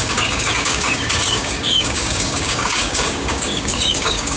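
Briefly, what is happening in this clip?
Young guinea fowl pecking and scratching about in a wire cage: irregular sharp taps and scuffles, with a few faint high peeps and bursts of wing flutter.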